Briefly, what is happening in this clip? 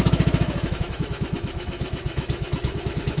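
Outrigger boat's inboard engine running with a rapid, even beat.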